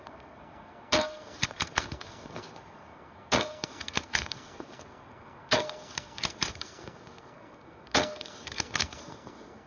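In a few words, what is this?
air rifle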